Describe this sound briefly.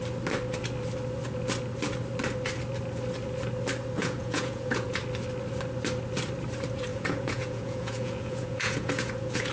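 A deck of tarot cards being shuffled by hand, giving irregular soft clicks and slaps of card on card, over a faint steady hum.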